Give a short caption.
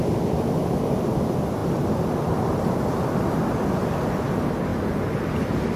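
Heavy ocean surf breaking and rumbling steadily on the beach, with wind buffeting the microphone.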